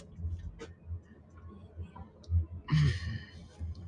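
A quiet pause with a few soft clicks, then about three seconds in a short breathy exhale from a person, like a sigh.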